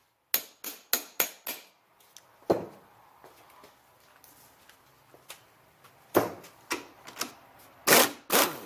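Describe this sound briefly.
Spark plug socket and ratchet clicking and knocking as a spark plug is worked loose from a small outboard's cylinder head.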